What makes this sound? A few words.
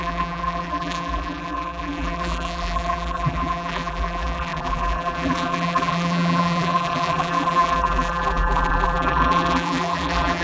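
garbage truck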